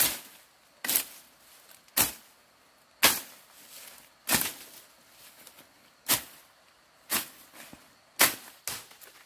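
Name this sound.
wood chopping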